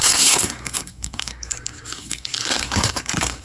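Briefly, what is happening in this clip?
A foil Pokémon booster pack wrapper being torn open from the bottom.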